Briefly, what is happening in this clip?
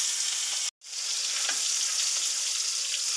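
Pangas fish pieces coated in salt and turmeric frying in hot oil in a kadai.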